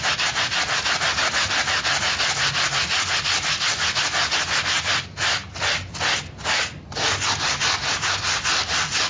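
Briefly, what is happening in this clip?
Stiff plastic scrub brush scrubbing a wet, soapy shag rug in rapid back-and-forth strokes.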